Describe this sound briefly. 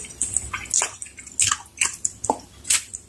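Close-up wet chewing and lip-smacking of two people eating saucy chicken kaldereta and rice.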